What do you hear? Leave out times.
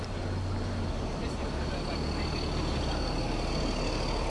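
Wind rushing over the microphone of a bicycle-mounted camera while riding, with a steady low rumble that swells and fades, over the noise of city traffic.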